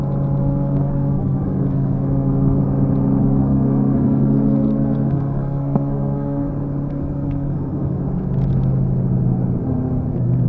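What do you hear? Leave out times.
Car engine and road noise heard from inside the cabin while driving, the engine note holding steady and shifting pitch a few times.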